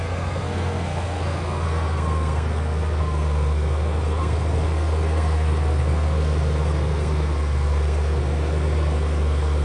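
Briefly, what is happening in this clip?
LiuGong B160C crawler bulldozer's diesel engine running steadily under load while it pushes earth, a loud low drone.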